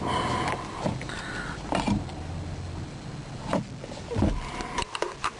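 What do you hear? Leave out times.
Scattered clicks, taps and light knocks, irregular and unevenly spaced.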